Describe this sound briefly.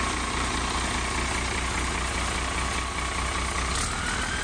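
1992 Ford 7.8-litre 210 hp inline-six diesel engine running.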